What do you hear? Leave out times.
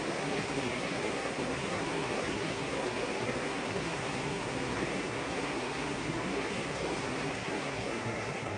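Floodwater rushing steadily over a concrete weir and churning at its foot, swollen by water released through opened dam shutters.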